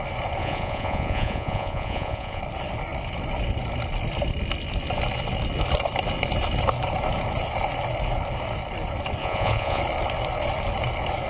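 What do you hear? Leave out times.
Steady wind rush and tyre rumble on a GoPro camera riding along on a cyclocross bike racing over dirt and grass.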